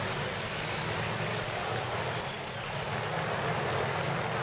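Antique motorcycle engines running steadily.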